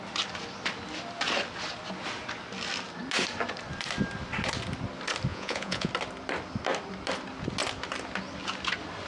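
Bolo machete chopping thin tree branches: a long run of sharp, uneven chops of the blade into the wood, coming faster and louder from about three seconds in.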